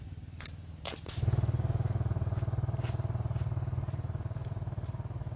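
A few sharp clicks, then a motorbike engine starts about a second in and runs steadily with a low, even pulse.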